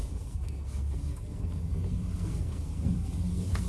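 Car engine and road rumble heard inside the moving vehicle's cabin, a steady low drone.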